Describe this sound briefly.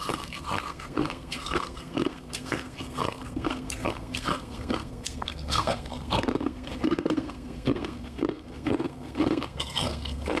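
Hard clear ice being bitten and chewed close to a clip-on microphone.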